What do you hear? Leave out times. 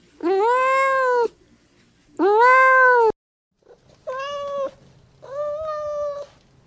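Domestic cat meowing again and again: about ten drawn-out meows that rise and fall in pitch.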